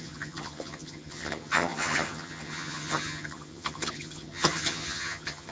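Water lapping against a small boat's hull on light chop, with scattered light knocks and clicks.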